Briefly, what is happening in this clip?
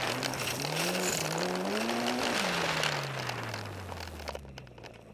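Mitsubishi Lancer Evo VII's turbocharged four-cylinder engine revving hard and rising and falling in pitch over loose gravel, with wind rushing past the microphone.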